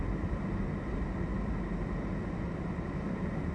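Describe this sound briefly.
Steady low rumbling background noise with a faint steady hum above it.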